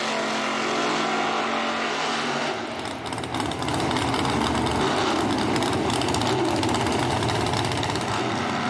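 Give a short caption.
Drag-racing gassers, one a 1938 Chevy truck, launching side by side at full throttle. The loud engines rise in pitch in repeated sweeps and drop back, with sudden changes in sound where one run gives way to the next.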